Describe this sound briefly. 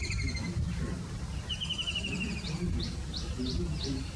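White-throated kingfisher calling.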